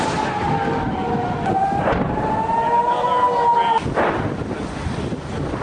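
A warning siren wailing in a slow rise and fall, stopping a little over three and a half seconds in, with wind buffeting the microphone. Three sharp bangs cut through it, the last just after the siren stops.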